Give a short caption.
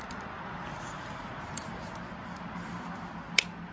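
Stiff plastic cap of a spray paint can being pried and twisted by hand, hard to get off, giving a few sharp plastic clicks over steady background noise.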